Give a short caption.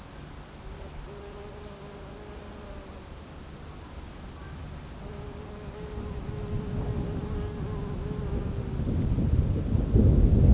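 Steady, fast-pulsing chirring of insects.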